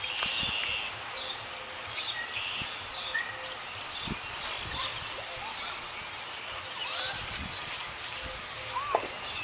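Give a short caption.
Several birds chirping and trilling over a faint outdoor hush.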